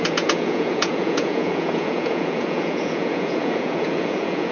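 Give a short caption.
Steady cabin noise of a jet airliner taxiing.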